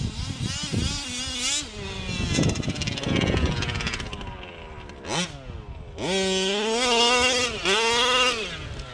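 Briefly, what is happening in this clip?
Losi 5ive-T's two-stroke petrol engine running and being revved in repeated blips, its pitch rising and falling.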